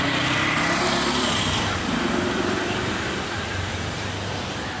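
Street traffic: a motor vehicle's engine passes close by during the first second and a half, then a steady traffic hum that slowly fades.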